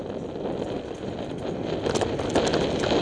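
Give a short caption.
Mountain bike rolling fast downhill over a dirt and gravel forest trail: steady tyre noise on the loose surface, with the bike clattering and rattling over bumps.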